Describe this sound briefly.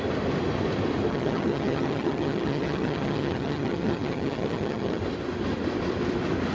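Empty covered grain hopper cars of a freight train rolling past with a steady rumble of steel wheels on rail. High-pitched wheel squeal comes and goes in long, steady whistling tones as the wheel flanges grind through the curve.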